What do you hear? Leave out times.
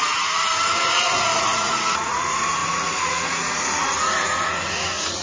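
Chainsaw running while cutting back tree branches. Its pitch wavers up and down as it cuts, with no break.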